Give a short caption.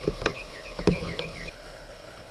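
Kayak paddle dipping and splashing in a slow river.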